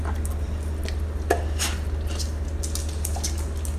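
A dog chewing a piece of steak and smacking its lips: irregular wet clicks, the loudest about one and a half seconds in, over a steady low hum.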